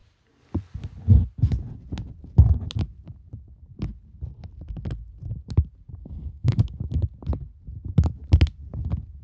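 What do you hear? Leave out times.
Clear plastic cellophane crinkled and squeezed right at the microphone: rapid, irregular sharp crackles, many with deep thuds from handling against the mic.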